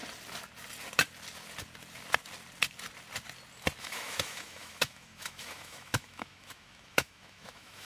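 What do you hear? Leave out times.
A blade chopping wild bamboo shoots.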